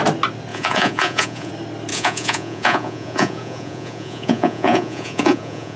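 Glass jars and small containers clinking and knocking against a metal cabinet shelf rack as they are picked up and set back down, in a quick, irregular run of sharp clinks and taps.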